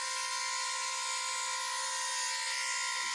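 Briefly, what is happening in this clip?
Electric coaxial copter in flight, its two counter-rotating rotors and motors whining steadily at a constant pitch.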